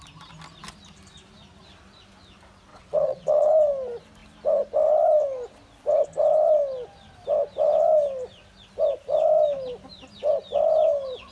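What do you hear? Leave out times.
A caged spotted dove cooing.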